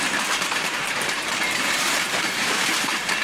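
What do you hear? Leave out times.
The steam whistle of 0-6-0 steam locomotive Ohio Power & Light 3 sounds several notes at once in two long blasts, a short one and a last long one: the standard grade-crossing signal.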